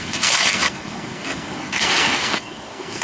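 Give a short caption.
A knife cutting through jackfruit stalks: a series of sharp snaps and knocks, spread irregularly, with short rustling stretches between them.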